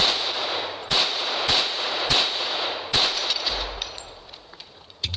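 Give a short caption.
Nine rapid gunshots, each with the clang and ring of a steel target plate being hit.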